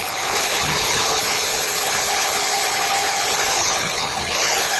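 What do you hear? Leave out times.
SDS hammer drill with a chisel bit running steadily against concrete to knock out carpet tack strip nails, a low hum with scattered sharp clicks.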